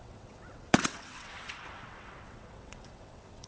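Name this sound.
gunshot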